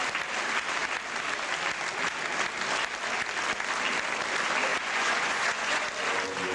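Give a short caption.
Audience applauding: dense, steady clapping that starts just after a violin and piano piece ends.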